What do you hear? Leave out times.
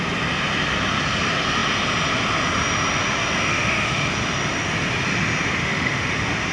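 Boeing 737-400 airliner's CFM56-3 turbofan engines running at taxi power on the runway, a steady jet whine.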